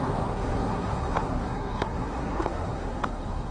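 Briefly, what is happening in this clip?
Surf washing around the feet with a steady rush of water and wind, broken by about ten sharp, irregular clicks from a camera's waterproof housing that was not closed properly.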